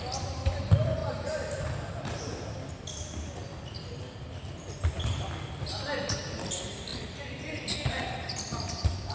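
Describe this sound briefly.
Futsal players calling and shouting to each other during play, with a few sharp thuds of the ball being kicked and bouncing on the court.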